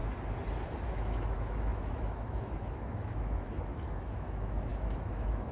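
Steady low rumble of wind buffeting the microphone, with faint crunching as a tortilla chip is chewed.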